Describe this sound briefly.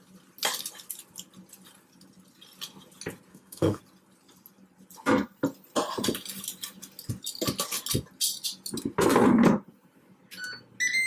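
Metal tongs clicking and scraping against a nonstick air fryer basket as chicken legs are turned over.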